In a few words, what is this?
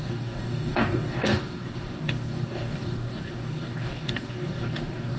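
bowl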